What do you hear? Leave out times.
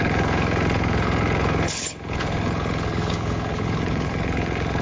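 Briggs & Stratton four-stroke lawn mower engine running with a steady, rhythmic knocking, which the owner takes for bearing knock, a worn connecting-rod bearing.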